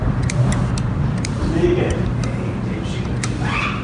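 Fine fly-tying scissors snipping a few times, sharp short clicks as they trim the leather worm body and foam egg of a fly in the vise, over a steady low hum.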